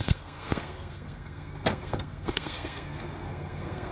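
Steady low hum of a car heard from inside the cabin, with several sharp clicks and knocks, the loudest just after the start.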